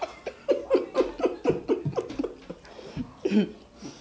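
A woman laughing in a quick run of short 'ha' notes, about five a second, each dropping in pitch, with a louder laugh about three and a half seconds in.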